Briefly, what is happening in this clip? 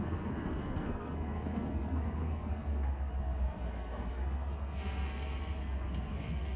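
Steady low rumble of ship engines working across the water, mixed with wind on the microphone.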